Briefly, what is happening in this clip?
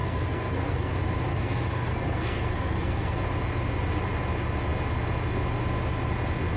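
Inside a LiAZ-6213.22 articulated diesel city bus under way: a steady low engine hum under road noise, with a thin steady whine and a few faint rattles.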